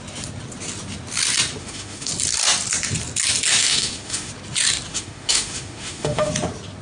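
Masking tape being peeled off the roll and wrapped around a pine block, heard as a series of short, noisy rips and rubs, about seven in all.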